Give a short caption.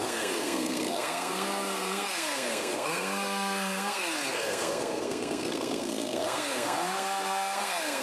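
YZ6200 Chinese clone gas chainsaw cutting limbs. The engine revs up and back down again and again.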